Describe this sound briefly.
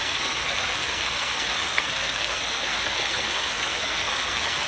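Small waterfall pouring in several streams over rocks into a pond: a steady, even splashing with no change.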